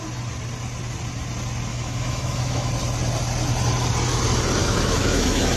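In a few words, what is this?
miniature train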